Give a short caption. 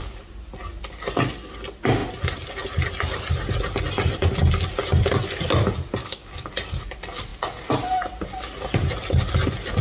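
A fork stirring and beating cake batter in a plastic mixing bowl.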